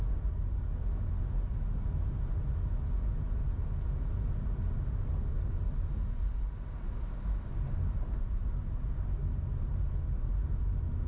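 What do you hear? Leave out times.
A vehicle driving: steady low road and engine rumble, with a faint steady high tone above it.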